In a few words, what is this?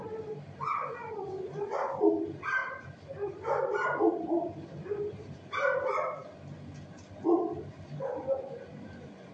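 dog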